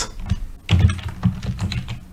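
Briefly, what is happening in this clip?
Typing on a computer keyboard: a series of separate key clicks as a few words are keyed in.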